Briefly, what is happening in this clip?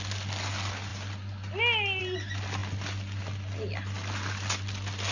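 Gift-wrapping paper crinkling and rustling in irregular bursts as dogs nose and tug at a wrapped plush toy.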